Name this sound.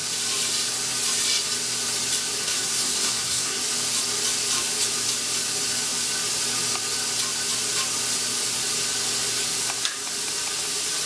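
grinder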